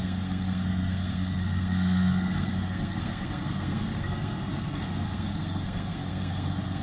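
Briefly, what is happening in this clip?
Kubota DC70 rice combine harvester's diesel engine running steadily with a deep, even hum as it harvests.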